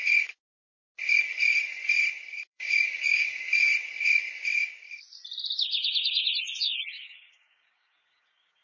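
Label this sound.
cricket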